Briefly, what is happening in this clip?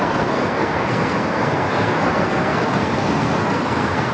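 Steady tyre and road noise of a car driving along a multi-lane city road, with traffic around it.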